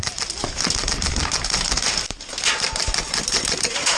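Airsoft rifles firing in bursts: rapid, irregular clicking and snapping of BB shots, in clusters about a second in and again near three seconds.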